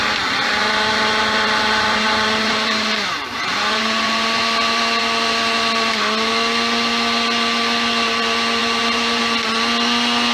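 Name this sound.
blender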